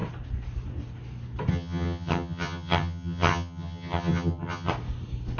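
Irregular light knocks and clicks, about a dozen scattered through the few seconds, over a steady low hum.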